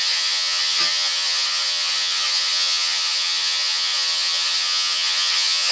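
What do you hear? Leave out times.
Chopped sausage and bacon sizzling steadily in hot fat in a cast-iron pot.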